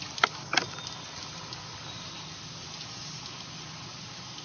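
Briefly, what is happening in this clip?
Steady high-pitched insect drone, like crickets, over a faint background hum, broken by a few short sharp knocks.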